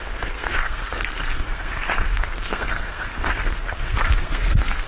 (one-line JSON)
{"title": "Trehörningsjö, vandring - Walking perspective", "date": "2010-07-18 19:22:00", "description": "Walking perspective on the small path following Husån rapids in a dense vegetation. Recording made on World Listening Day, 18th july 2010.", "latitude": "63.69", "longitude": "18.85", "altitude": "174", "timezone": "Europe/Berlin"}